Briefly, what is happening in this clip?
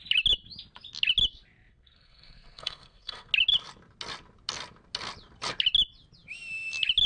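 Caged prenjak merah calling in quick bursts of sharp, high chirps, with runs of dry clicks in between.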